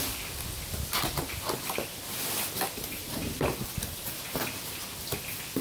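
Cardboard box flaps being lifted and handled, with scattered light knocks and rustles and one sharper knock about halfway through.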